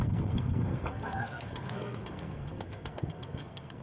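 Short, sharp clicks of a small hand tool working garden soil, with a bird calling about a second in. A louder low rumble fills the first second.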